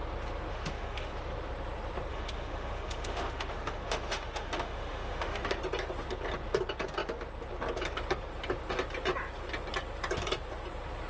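A semi truck's diesel engine idling steadily, with a string of metal clinks and rattles from about two and a half seconds in to near the end as the air lines and chains behind the cab are handled during hook-up.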